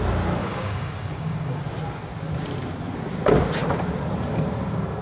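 A car door shutting, a single sharp thud about three seconds in followed by a lighter knock, over a steady low background rumble.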